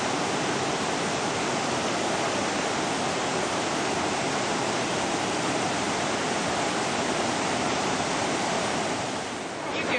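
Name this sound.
weir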